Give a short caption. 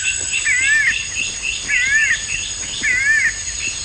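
Forest ambience.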